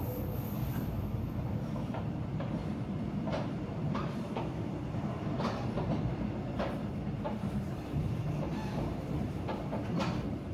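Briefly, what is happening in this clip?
A train running past at night: a steady rumble of wheels on the rails with irregular clicks as the wheels cross rail joints.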